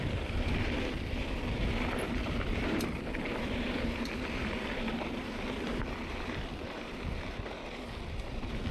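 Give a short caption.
Mountain bike rolling along a loose dirt trail: wind buffeting the microphone over the tyres on dirt and small rattles and clicks from the bike, with a steady hum.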